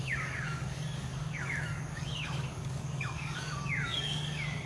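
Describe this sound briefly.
Birds calling over and over in short downward-sliding chirps, several overlapping.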